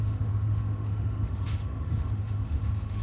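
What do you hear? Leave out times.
Class 399 Stadler Citylink tram-train running along mainline track, heard from the driver's cab: a steady low rumble with a faint steady whine, and scattered clicks from the wheels on the rails.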